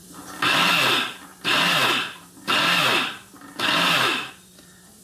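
Electric mixer grinder powdering roasted sesame seeds in its steel jar, run in four short pulses: each time the motor whirs up in pitch and winds down again. The grinding is done in pulses so the sesame turns to powder without starting to release its oil.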